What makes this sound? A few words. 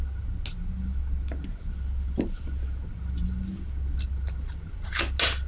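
cricket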